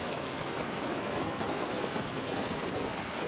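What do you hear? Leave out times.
Steady rushing noise of wind buffeting the camera's microphone, mixed with skis sliding over groomed snow during a downhill run.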